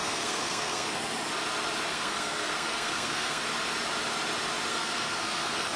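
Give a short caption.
Light aircraft's engine and propeller droning steadily, heard from inside the cabin, with its tones shifting slightly a few times.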